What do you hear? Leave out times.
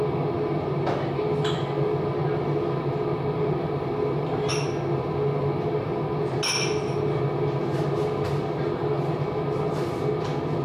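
Steady low mechanical hum with scattered light clinks and knocks of kitchenware being handled in the cupboards.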